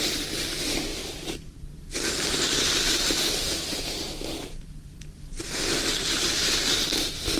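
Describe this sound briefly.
Bristle brush stroked slowly through a long, thick beard close to a binaural microphone.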